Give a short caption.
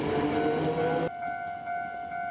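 An Iyotetsu 50-series streetcar rolls over street track, its traction motors giving a rising whine as it pulls away. After a cut, a level-crossing alarm rings in a steady pulsing tone.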